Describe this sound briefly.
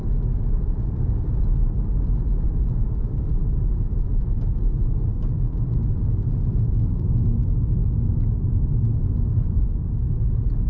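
A car driving at a steady pace: a continuous low rumble of engine and tyres on the road.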